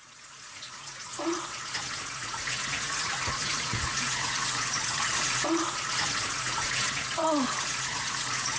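Water running in a bathtub, a steady rush that fades in over the first couple of seconds, with a woman's short contented moans three times: about one and a half seconds in, near six seconds, and at seven and a half.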